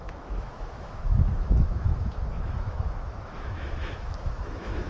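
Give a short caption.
Wind buffeting the microphone of a head-mounted GoPro.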